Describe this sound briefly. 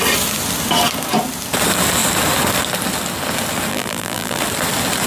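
Beef burger patties sizzling over a charcoal fire on a kettle grill, with frequent crackles and pops of fat.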